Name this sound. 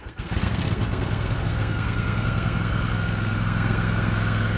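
lawn tractor engine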